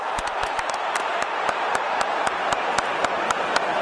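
Stadium crowd noise with hand claps close by that start ragged and settle into a steady beat of about four a second.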